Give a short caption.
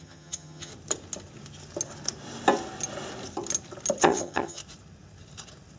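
Ratchet wrench with a socket backing out a 10 mm bolt on a transmission case.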